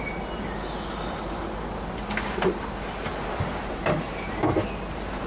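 A few sharp metallic clicks over a faint hiss, the strongest about four and four and a half seconds in, as steel crucible tongs are brought to the crucible of molten silver.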